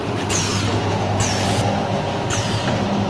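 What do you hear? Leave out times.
Pyramid-bag vertical form-fill-seal packing machine running.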